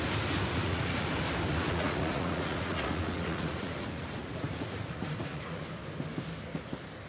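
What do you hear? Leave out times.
Freight train of tank wagons rolling past, steel wheels running on the rails with a steady rumble and clatter.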